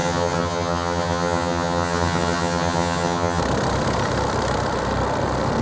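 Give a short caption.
Piper J-3 Cub's four-cylinder engine running at low power as the plane taxis, a steady pulsing propeller rumble.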